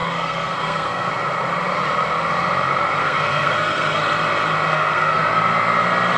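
Onboard sound of a Sodi RX250 rental go-kart's engine running at racing speed, its pitch rising gently as the kart accelerates and easing off near the end.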